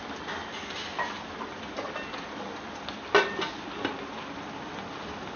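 Chicken gravy sizzling and simmering in a kadai on full flame, with small clinks. About three seconds in, a single loud clank as the lid is set down on the pan.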